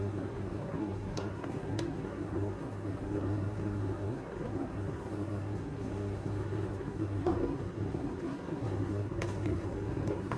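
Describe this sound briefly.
Chicken stew in a milk sauce simmering and bubbling in a stainless steel pan, with scattered small clicks and a few sharper taps from the stirring spoon against the pan, over a steady low hum. The sauce is being brought to a boil so that it thickens.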